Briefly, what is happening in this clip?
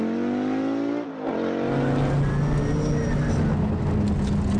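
Audi Quattro rally car's turbocharged five-cylinder engine under hard acceleration.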